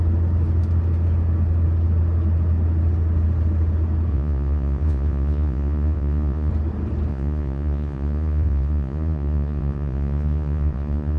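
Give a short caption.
Car driving, heard from inside the cabin: a steady low rumble of engine and tyres.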